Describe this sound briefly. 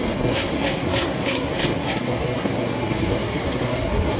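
Hugger four-blade ceiling fan running steadily, a motor hum under the whoosh of the blades.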